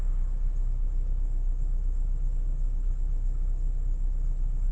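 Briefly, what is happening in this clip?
Car engine idling while stopped, a steady low rumble heard from inside the cabin.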